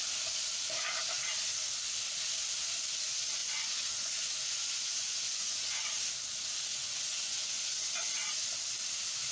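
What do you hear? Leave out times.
Shredded cabbage and capsicum stir-frying in hot oil in a pan: a steady sizzle, with the spatula scraping and clicking against the pan at irregular moments.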